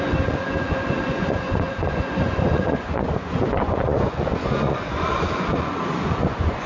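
Tokyu 8590 series electric train standing at a subway platform, with a steady hum of several tones that stops about two and a half seconds in. Scattered knocks and clatter run over a low rumble.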